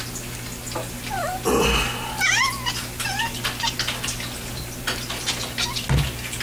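A young black kitten hunting a small flying bug gives a few short, wavering meows about one and a half and two and a half seconds in. There is a knock about one and a half seconds in and a sharper, louder thump about six seconds in, as of the kitten landing or striking a surface. A steady low hum runs underneath.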